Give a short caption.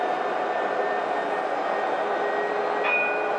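Alstom Citadis tram of the Dubai Tram running along the line, a steady noise of wheels and drive with a faint steady hum.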